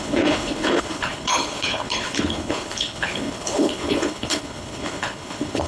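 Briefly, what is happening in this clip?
Close-up eating sounds: chewing and mouth noises over bakso meatball soup and fried wontons, broken by short clicks.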